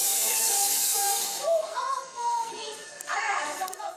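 A loud, steady hiss for about a second and a half, then people's voices, including a high call rising and falling near the end.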